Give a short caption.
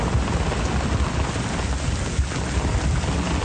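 Storm downpour: rain coming down hard in a steady hiss, with a low rumble of wind gusting against the microphone.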